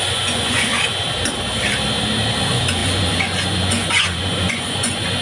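Metal spoon stirring diced chicken in a stainless steel pot, scraping and clinking against the pan at irregular intervals, about once a second.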